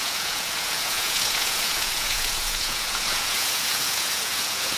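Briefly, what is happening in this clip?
Ground pearl-onion and spice paste sizzling in hot oil in a metal kadai, a steady rain-like hiss, stirred with a wooden spatula.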